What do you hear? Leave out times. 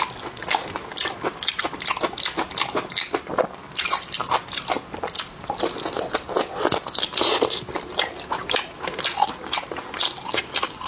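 Close-miked eating of sheep blood sausage: steady biting and chewing with dense, irregular wet smacks and clicks of the mouth throughout.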